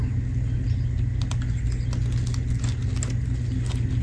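Light, irregular clicks and ticks of a red folding pocketknife being handled and worked under a thread to cut it, over a steady low hum.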